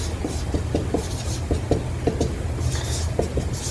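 Dry-erase marker writing on a whiteboard, a faint run of short strokes.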